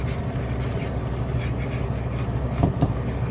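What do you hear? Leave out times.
Crepe batter cooking in a frying pan over a steady low hum.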